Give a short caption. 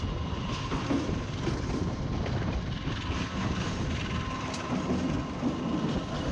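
Passenger train and its diesel locomotive running along the track: a steady rumble of engine and wheels with a faint steady whine, and scattered sharp clicks as the wheels cross rail joints and points.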